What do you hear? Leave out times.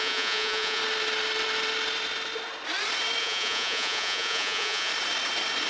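Electric grinder clamped in a lathe toolpost running at speed, its pink grinding stone grinding a steel arbor turning in the chuck.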